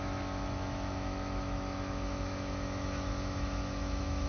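Steady machine hum at an unchanging pitch with a low rumble underneath, like an engine or motor running at constant speed.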